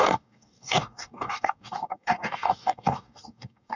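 Thin white cardboard box being opened by hand: the lid flaps are pulled apart with a loud scrape at the start, then paper packaging inside crinkles and rustles in short, irregular scrapes as it is handled.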